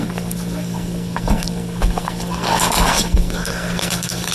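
Foil booster-pack wrapper crinkling and rustling in the fingers as it is picked at to tear open, starting with a few light clicks and growing louder near the end.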